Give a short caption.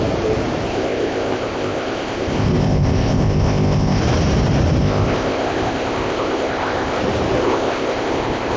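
Steady rush of sea water and breaking waves alongside a moving cruise ship, with wind on the microphone.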